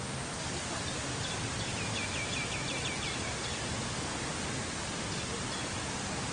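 Steady outdoor rushing noise with a low rumble underneath, even throughout. About one and a half seconds in, a quick run of about eight short high chirps sounds over it.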